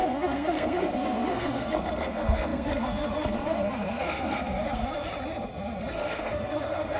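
Electric motor and drivetrain of an RC rock crawler whining under load as it climbs steep rock, the pitch rising and falling over and over as the throttle is worked.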